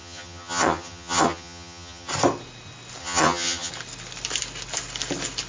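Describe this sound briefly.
Vegetable prep by hand: disposable plastic gloves crinkling, a chef's knife cutting asparagus and slicing garlic on a plastic cutting board, and broccoli florets being pulled apart. Scattered sharp knife knocks on the board stand out over the rustling.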